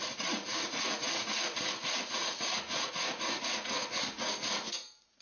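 Handsaw cutting through wooden skirting board in rapid, even strokes, stopping about four and a half seconds in, then a couple of short strokes. The saw is blunt, by its owner's account.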